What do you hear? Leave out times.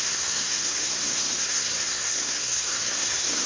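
Small wire-feed (MIG) welder arc-welding a snapped steel sword blade back together.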